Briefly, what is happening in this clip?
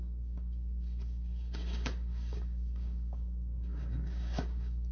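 A folding knife blade slitting packing tape on a cardboard box, with scattered scrapes and a few sharp clicks as the box is handled. Under it runs a steady low electrical hum.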